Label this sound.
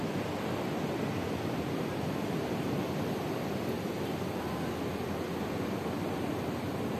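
ocean surf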